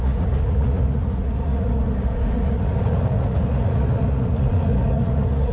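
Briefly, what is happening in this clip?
Freight train of covered hopper cars crossing a steel girder railway bridge, heard from beneath the bridge: a loud, steady noise of the cars and wheels running, heaviest in the low end.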